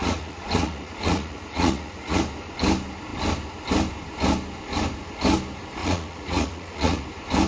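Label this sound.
truck engine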